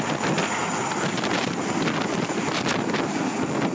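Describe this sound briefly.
Puma military helicopter's twin turboshaft engines and rotor running loudly.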